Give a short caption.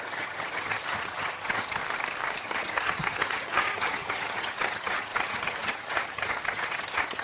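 Audience applauding.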